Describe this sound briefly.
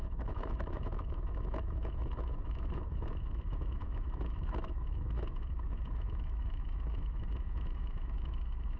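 Go-kart engine running hard at high revs, heard from the onboard camera: a loud, steady engine note over a heavy low rumble.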